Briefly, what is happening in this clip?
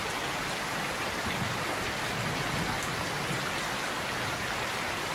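Heavy rain pouring steadily, with two low rolls of thunder.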